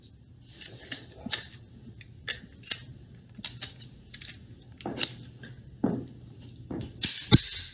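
A snap-off utility knife handled by hand: a string of plastic clicks and scrapes as the blade is slid out and worked into a clip-on blade snapper. About seven and a half seconds in comes a sharp snap, the loudest sound, as the blade is broken, followed by a further crack.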